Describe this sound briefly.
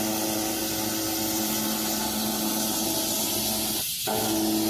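Handheld fiber laser cleaner ablating rust and paint off a steel car body.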